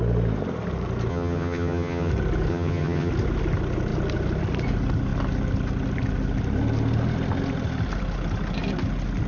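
Jeep Grand Cherokee engine running at low speed as the lifted SUV crawls along a muddy track, revving up briefly twice, just after the start and again about three quarters of the way through, with scattered light clicks and knocks.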